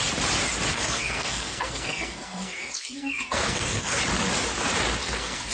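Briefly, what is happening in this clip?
Outdoor rural ambience with small birds chirping now and then, over light rustling and a few soft knocks.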